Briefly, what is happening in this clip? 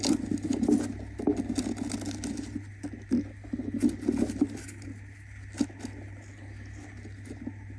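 A budgie shuffling and scratching about in a wooden nest box over its eggs.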